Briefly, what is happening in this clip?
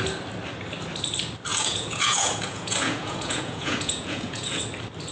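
Crunchy fried potato snacks being bitten and chewed close to the microphone.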